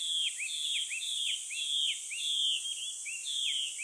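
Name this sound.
bird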